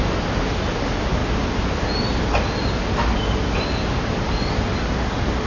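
Steady outdoor background hiss, with a few short high bird chirps from about two seconds in.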